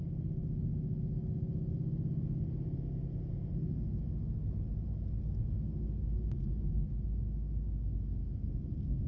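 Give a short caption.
Ford Mustang GT's V8 engine and tyres heard from inside the car while driving.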